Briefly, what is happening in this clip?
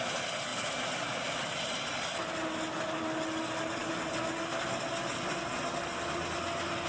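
Claas Jaguar 950 forage harvester chopping maize through its Kemper 360 header: a steady machine drone with a held whine.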